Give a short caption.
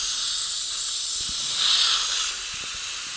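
Steady hiss of a dental suction tip held in the patient's mouth.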